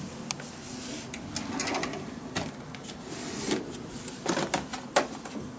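A cabinet drawer sliding open and stacked plastic wash basins knocking together as one is lifted out: a string of separate clicks and knocks, the loudest a little past the middle.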